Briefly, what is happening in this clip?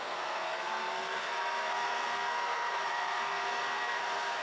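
Vertical milling machine's variable-speed head running, its spindle drive making a steady hum and whine. As the speed-change handwheel is turned.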